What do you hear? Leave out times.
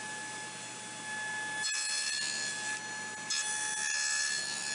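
Table saw running with a steady whine while a board is passed over the blade again and again to cut a row of narrow notches in its edge.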